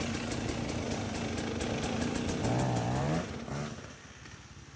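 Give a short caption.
Dirt bike engine running on a trail ride.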